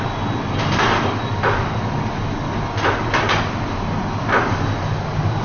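A masseur's hands sliding and rubbing over skin, making soft, short swishes at irregular intervals, about one or two a second.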